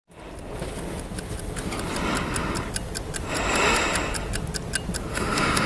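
A clock ticking steadily, several ticks a second. Soft rushes of noise rise and fall under it every second or two.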